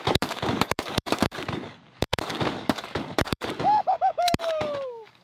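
Volley of shotgun fire from several hunters: more than a dozen shots in quick clusters over the first three and a half seconds. Then a long call that falls in pitch.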